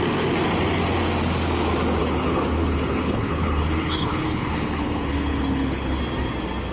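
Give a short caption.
Street traffic.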